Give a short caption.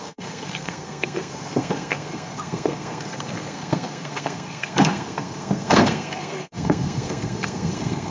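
A handful of separate clunks and clicks from a Toyota car's hood release lever and front hood latch being worked and the hood being raised, with a brief scrape.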